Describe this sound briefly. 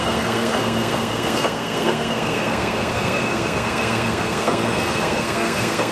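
R160 subway train running into an underground station and past the platform.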